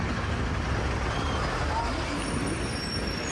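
Steady engine and road noise of a bus creeping through a traffic jam alongside trucks.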